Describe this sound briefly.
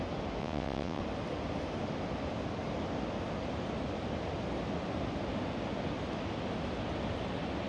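Steady rush of river water pouring over a wide low weir, one even unbroken noise.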